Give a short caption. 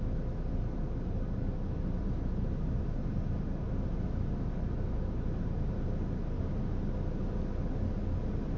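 Steady low rumble of a car idling and creeping forward, heard from inside its cabin.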